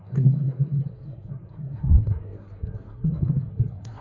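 Handling noise at a lectern picked up by its close microphones: irregular low thumps and knocks of papers and hands on the podium, with a sharp click about half a second in and the heaviest thump about two seconds in.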